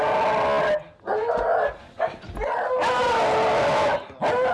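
Beagles baying: long, wavering howls, several in a row with short breaks between them.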